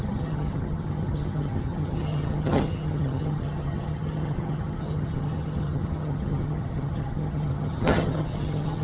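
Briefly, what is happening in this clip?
Steady road and tyre noise inside a car's cabin on a wet highway.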